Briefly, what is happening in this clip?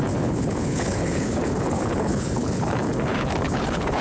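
Strong wind buffeting the microphone, steady throughout, over the rush of rough, choppy water and spray around a small fishing boat under way in 4–6 ft waves.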